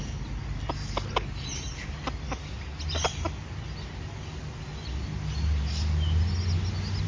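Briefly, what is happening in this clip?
A hen and her young chicks foraging.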